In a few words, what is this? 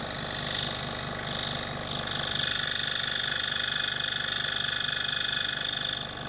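scroll saw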